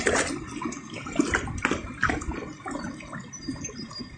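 A dog wading and drinking in a shallow rock pool of creek water: small irregular splashes and drips, loudest near the start and growing quieter.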